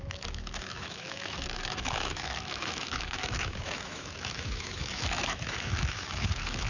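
Brown masking paper and masking tape being peeled off a painted boat hull, with the paper crinkling and rustling in continuous irregular crackles.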